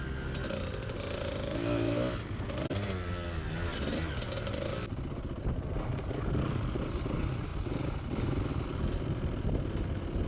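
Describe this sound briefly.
Trail motorcycle's engine running under way, its pitch rising and falling again and again as the rider works the throttle and gears, over a steady rush of wind and ground noise.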